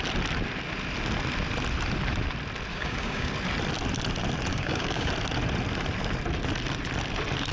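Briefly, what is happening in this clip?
Wind buffeting the microphone of a camera on a moving mountain bike, over the steady rumble of tyres rolling on a dirt track, with a few sharp knocks from the bike or gravel.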